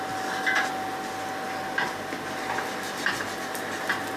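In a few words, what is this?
kitchen utensils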